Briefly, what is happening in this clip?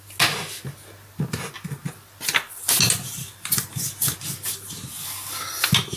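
Wooden rolling pin rolling out a sheet of stiff dough on a round wooden board, with irregular wooden knocks and clacks as the pin and board bump, and a soft rubbing between them. A steady low hum sits underneath.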